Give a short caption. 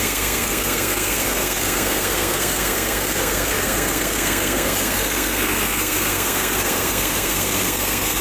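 A miniature model wheat thresher running steadily, its belt-driven threshing drum and fan whirring while threshing wheat.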